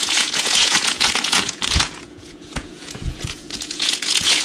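Crinkling rustle of a trading card pack's wrapper and cards being handled, in two spells with a quieter stretch between, where a couple of soft knocks fall on the tabletop.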